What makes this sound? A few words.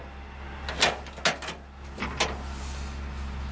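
knocks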